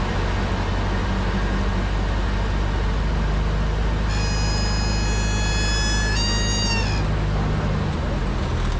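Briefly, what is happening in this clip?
Cessna 152's four-cylinder engine and propeller droning in the cabin.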